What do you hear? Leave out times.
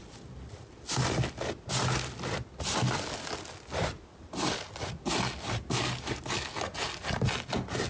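Hands squeezing, kneading and pressing slime: dense sticky crackles and pops that come in quick bursts.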